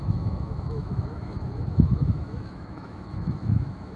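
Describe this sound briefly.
Wind buffeting the microphone in irregular gusts.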